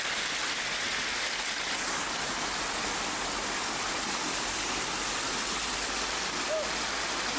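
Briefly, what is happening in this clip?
Rapids on the River Derwent: white water rushing over rocks in a steady, full hiss.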